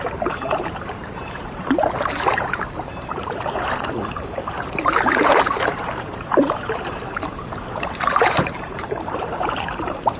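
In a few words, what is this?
kayak paddle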